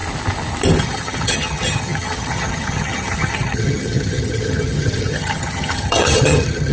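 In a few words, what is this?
cooking pot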